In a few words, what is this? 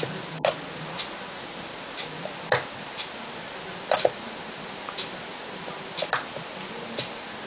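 mouse click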